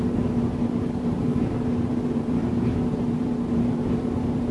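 Steady background hum with a constant low tone and a faint hiss, unchanging throughout.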